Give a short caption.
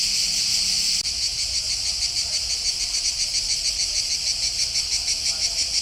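Chorus of cicadas: a steady, high-pitched shrill with a fast pulsing beat.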